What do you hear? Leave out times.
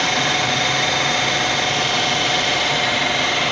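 Steady rush of airflow over the canopy and fuselage of a Grob G103 Twin Astir II glider in gliding flight, heard inside the cockpit. Faint thin whistles at a few steady pitches come and go over the rush.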